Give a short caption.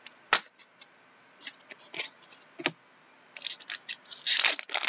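Hands handling a stack of trading cards and their packaging: scattered clicks and rustles.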